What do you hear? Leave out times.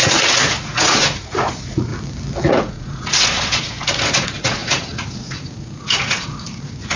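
A cardboard box being opened and plastic bags of Lego bricks handled and laid out.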